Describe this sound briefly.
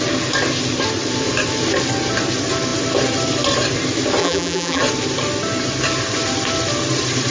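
Onions, garlic and ginger sizzling as they sauté in an aluminium pot, stirred with a metal spoon that scrapes and clicks against the pot again and again.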